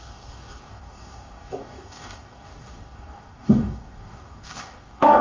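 A few dull knocks: a small one about two seconds in, a sharper one near four seconds, a short hiss, then the loudest knock near the end, over a faint steady hum.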